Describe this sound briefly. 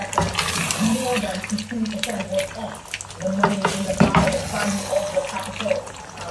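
Wooden spatula stirring thick, oily egusi soup in an aluminium pot: wet squelching and sloshing of the stew, with several sharp knocks of the spoon against the pot. A low, indistinct voice runs underneath.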